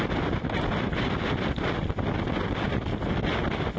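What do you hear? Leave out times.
Strong storm wind blasting across the microphone on a racing yacht's deck: a loud, steady rush with constant ragged buffeting, mixed with the wash of the sea against the hull.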